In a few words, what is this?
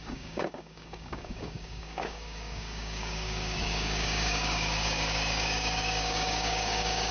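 car engine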